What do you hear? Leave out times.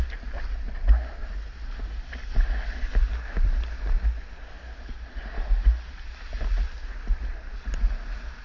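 Sea water sloshing and splashing around a surfboard under a constant low rumble.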